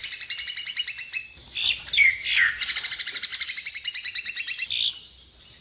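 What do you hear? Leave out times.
Jalak nias myna singing: a long, varied run of chattering phrases, whistles and fast rattling trills, broken by short pauses. It is a lure (pancingan) recording, played to get caged birds singing loudly.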